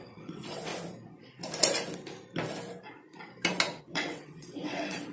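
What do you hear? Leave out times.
Domestic sewing machine stitching buttonholes in short stop-start runs, its needle mechanism clattering metallically.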